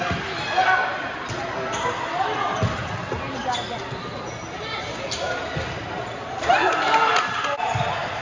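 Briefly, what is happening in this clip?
Futsal ball being kicked and bouncing on an indoor court floor, the thuds echoing in a large sports hall, amid shouting from players and spectators.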